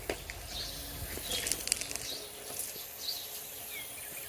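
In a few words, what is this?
bird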